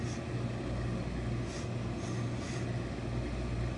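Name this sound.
steam iron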